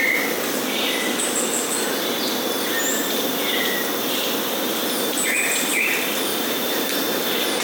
Parque da Cantareira - Núcleo do Engordador - Trilha da Cachoeira - iii
register of activity